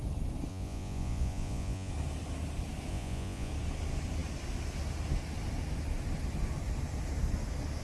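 Steady outdoor ambience: a low rumble with a faint hiss over it and no distinct events.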